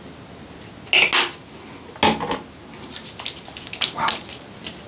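Sharp clicks and light handling noises from opening a container of aftershave balm: two clicks close together a little after a second in, a third about a second later, then faint small clicks.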